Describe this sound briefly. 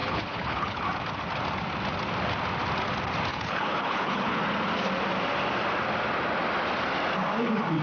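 Pulling tractor's engine at full power as it drags a weight-transfer sled down the track.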